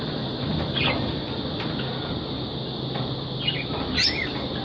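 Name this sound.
parakeet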